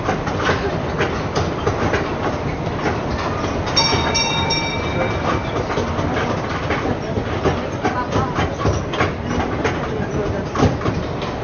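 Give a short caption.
Open-sided tourist road train rattling and clattering steadily as it rolls along.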